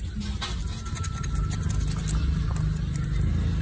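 A sharpened wooden stick scratching and scraping grime out from between the cooling fins of a small motorcycle engine's cylinder head, in short irregular strokes over a steady low rumble.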